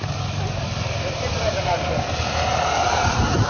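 Town street ambience: road traffic running steadily, with people's voices in the background, growing somewhat louder.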